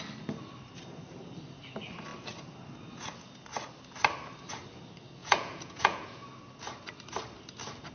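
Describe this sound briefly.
Kitchen knife chopping bitter gourd on a plastic cutting board.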